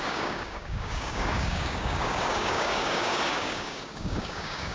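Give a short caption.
Wind buffeting the microphone of a camera on a moving skier.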